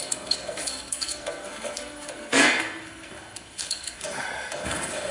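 Light metallic clinks and rattles of exhaust hardware and hand tools as a snowmobile's aftermarket exhaust can is worked loose, with one sharp metal clank about two and a half seconds in.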